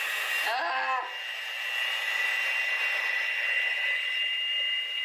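Handheld electric mixer running on medium speed, a steady high whine, its beaters working brown sugar and stiff, unsoftened margarine in a glass bowl.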